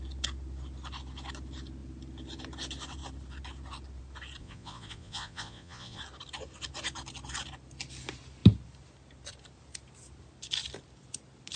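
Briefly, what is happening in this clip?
Paper and card craft pieces being handled on a cutting mat: soft rustles and light taps.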